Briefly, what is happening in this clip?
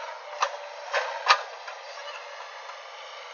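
JCB 3DX backhoe loader's diesel engine running steadily as it digs and loads mud, with sharp clanks from the bucket and digging arm scattered through.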